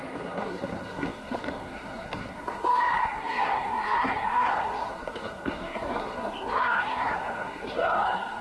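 Live basketball play on a gym's hardwood floor: the ball bouncing and feet thudding as players run, with voices calling out, longest about two and a half to four and a half seconds in and again near the end.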